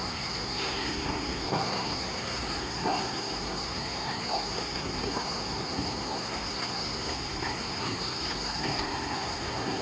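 Steady high-pitched drone of forest insects, with a few faint short gliding calls over it and a brief scratchy burst of noise near the end.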